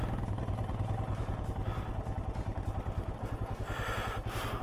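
Motorcycle engine running steadily with a rapid, even pulsing beat. A brief rushing noise rises over it about four seconds in.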